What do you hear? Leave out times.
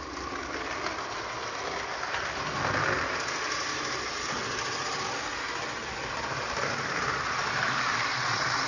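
Märklin "Storchenbein" 0 gauge tinplate locomotive and coaches running on metal track, a steady mechanical whirring and rattling.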